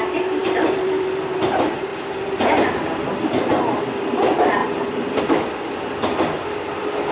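Fukui Railway 200 series tram-train car 202-2 running, heard from inside: a steady hum with the wheels knocking irregularly over rail joints, about once a second.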